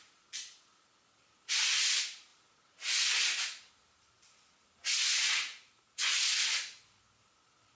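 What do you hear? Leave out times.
Plastic slider disc scraping across the floor under a bare foot during sliding lunges: a series of short hissing rubs, mostly in pairs as the foot slides out and back.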